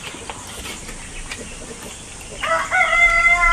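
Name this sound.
rooster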